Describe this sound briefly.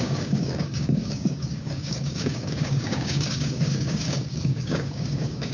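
Strong wind buffeting a pop-up camper, heard from inside: a steady rush with irregular flapping and rattling of the canvas and a few sharp knocks.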